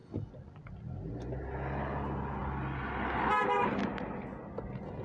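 Car driving on a road: engine hum and road noise swell up, and a vehicle horn gives a short toot about three and a half seconds in.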